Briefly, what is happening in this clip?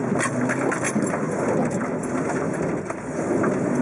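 V8 Nissan Patrol heard from inside the cabin as it crawls up a rocky off-road climb: the engine runs under load, with frequent knocks and clicks from the tyres over rocks and the body and suspension working.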